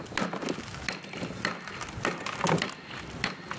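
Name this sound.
hammer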